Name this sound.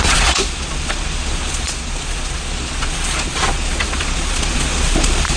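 campfire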